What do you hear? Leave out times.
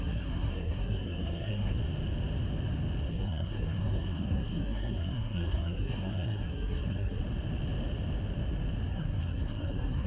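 Steady rush of wind and engine and road noise from a motorcycle cruising at a constant speed of about 56 mph, heavy at the low end with a steady higher hiss above it.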